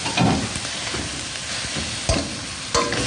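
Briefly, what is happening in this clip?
Thinly sliced beef and onions sizzling steadily in hot oil in a stainless steel wok while being stir-fried, with a metal spatula clanking and scraping against the pan at irregular moments throughout.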